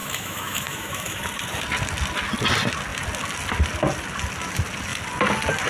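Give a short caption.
Charcoal fire under fish grilling on banana leaves, crackling faintly.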